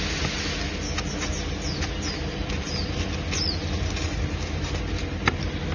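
Snap-off utility knife cutting along a paper template on a car dashboard, giving scattered small clicks and scrapes, with a few short high squeaks in the middle, over a steady low hum.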